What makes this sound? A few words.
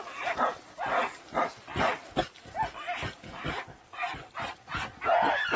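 animal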